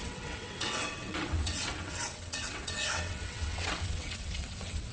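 Ground masala paste sizzling in oil in a kadhai while a spatula stirs and scrapes it in repeated strokes, fried until the oil separates.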